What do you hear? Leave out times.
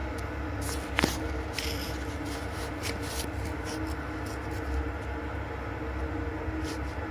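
Light scraping and clicking of handling over a steady low hum.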